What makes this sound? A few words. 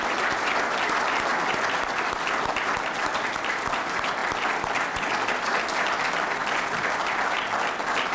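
applause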